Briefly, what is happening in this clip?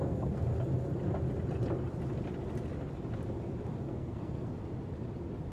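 Escalator machinery running with a steady low rumble, with scattered light clicks and taps from the moving steps and footsteps.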